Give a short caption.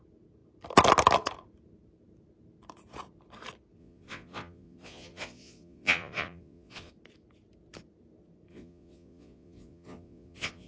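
Hands handling plastic makeup cases and lipstick over a bowl of slime: scattered sharp clicks and taps.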